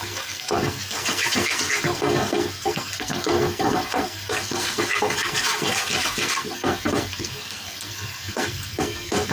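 A spatula stirring and scraping thick mawa around a kadhai in quick, irregular strokes, several a second. The mawa is being roasted in ghee and is kept moving so it does not stick to the bottom.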